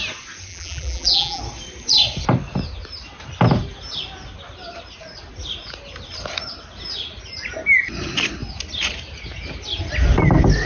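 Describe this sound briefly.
Small birds chirping again and again.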